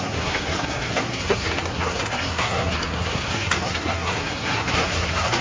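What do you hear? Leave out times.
Towboat's engines running steadily while side-towing a boat lashed alongside, with water rushing and splashing between the hulls and wind across the microphone.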